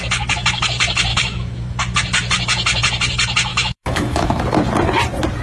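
A toothbrush scrubbing back and forth against a cockatiel's beak: a rapid, even scratching at about eight strokes a second, with a brief pause partway through. After a cut, a few scattered light clicks of a caique's beak pecking.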